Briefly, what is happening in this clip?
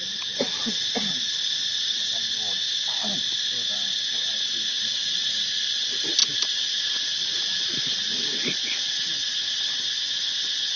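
Steady, shrill chorus of insects buzzing in dry forest, unbroken throughout. Faint scattered clicks and rustles sound over it now and then.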